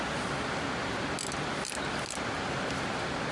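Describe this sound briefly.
Scattered sharp metallic clinks and clicks of a socket wrench and 12 mm socket being fitted to the water pump bolts on a Paccar MX-13 diesel engine.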